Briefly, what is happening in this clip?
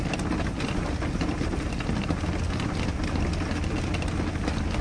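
Steady rain on a window pane: an even rush with a low rumble underneath and many scattered sharp taps of individual drops.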